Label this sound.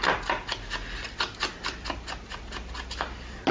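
ink dabbing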